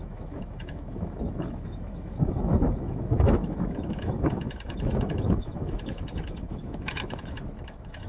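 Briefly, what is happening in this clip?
WWII-style military Jeep driving slowly over a rough gravel forest track: a steady low engine drone under frequent, irregular knocks and rattles from the body and suspension jolting over the ruts.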